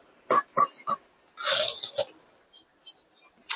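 Handling noise from objects being moved on a table: three light knocks in quick succession and short bursts of rustling as things are set aside and the next piece is picked up.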